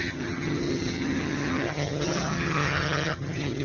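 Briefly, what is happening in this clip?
Motocross dirt bike engines revving hard and dropping off over and over as riders work around the track, the pitch rising and falling with each throttle change.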